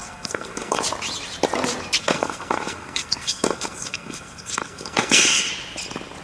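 Tennis forehand rally on a hard court: sharp pops of the ball off the racket strings and the court surface, about one every second, with shoe scuffs on the court between them.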